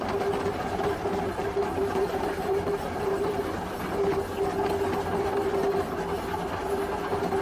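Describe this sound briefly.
Heavy machinery running steadily, with a constant hum over a continuous rattle.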